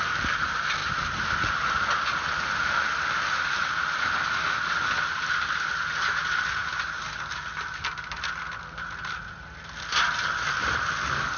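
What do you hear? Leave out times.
FAE forestry mulcher driven by a Fendt 936 tractor, its rotor running with a steady high whine as it shreds brush and shrubs, over the rumble of the tractor's six-cylinder diesel.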